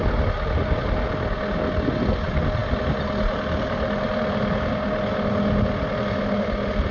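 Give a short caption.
John Deere 6130R tractor's diesel engine idling steadily.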